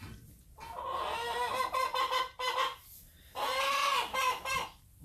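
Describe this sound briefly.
Chickens calling.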